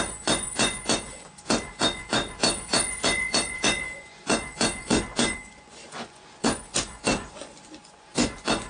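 Hand hammer striking red-hot iron stock on an anvil, forging a door hinge: quick blows about four a second in runs of several strikes with short pauses between, the anvil ringing faintly under each blow.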